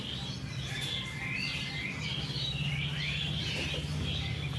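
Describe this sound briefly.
Small birds chirping faintly in the background, a quick run of short twittering calls one after another, over a faint steady low hum.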